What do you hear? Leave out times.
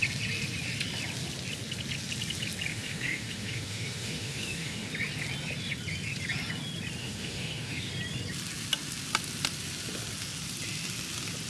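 Beef steaks frying on a hot stone slab over a wood fire: a steady sizzle.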